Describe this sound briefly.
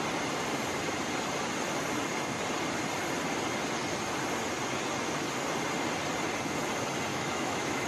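Mountain stream rushing over rocks: a steady wash of running water.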